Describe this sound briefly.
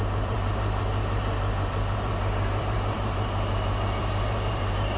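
CrossCountry Voyager diesel multiple unit's underfloor diesel engines running with a steady low drone as the train moves along the platform.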